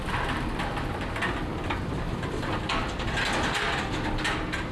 betrieb und ansage auf gleis 8, am frühen abend
soundmap nrw: topographic field recordings & social ambiences